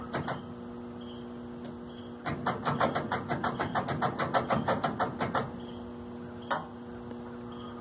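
Starter solenoid of a 1975 Massey Ferguson 285 tractor chattering in rapid clicks, about seven a second, as the key is held: a short run at the start, a longer run of about three seconds, then one lone click, with no cranking; the owner takes it for a blown solenoid. A faint steady hum lies underneath.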